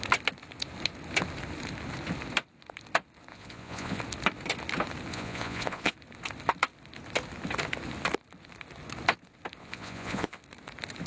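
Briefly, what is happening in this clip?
Hailstones coming down, striking in irregular sharp cracks and knocks of uneven strength over a steady patter.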